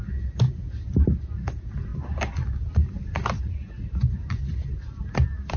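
Objects being handled and moved about: scattered light clicks and a few dull knocks at irregular intervals, the loudest about a second in.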